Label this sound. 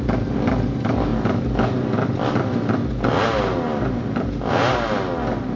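motorcycle engine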